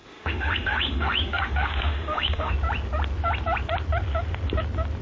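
An animal's rapid chirping call: a run of high chirps, each sliding down in pitch, about four a second, getting fainter toward the end, over a steady low rumble. It starts and stops abruptly.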